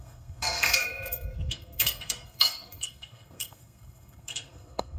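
Metal clanking and rattling of a steel corral gate and its latch hardware being handled: several sharp clanks with short ringing tones, the loudest about half a second in.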